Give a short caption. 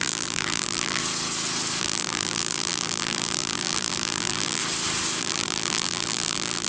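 High-pressure washer jet hissing steadily as it blasts algae and grime off a crinoid limestone slab, with a steady hum from the machine underneath.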